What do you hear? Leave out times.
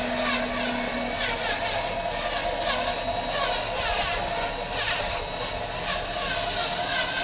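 Electric motors and gear drives of radio-controlled construction models whining steadily.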